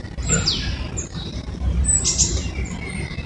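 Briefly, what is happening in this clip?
Small birds chirping.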